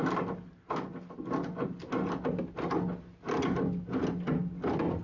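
Pliers clicking and scraping on the brass diverter valve of a Baxi Duo-tec combi boiler as its cartridge is worked loose: a quick irregular run of metallic clicks and knocks, a few a second, over a faint steady hum.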